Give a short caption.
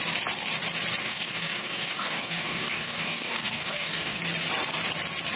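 Flux-cored arc welding: the arc crackles and sizzles steadily as a bead is laid into a gouged-out butt joint to repair a defective weld.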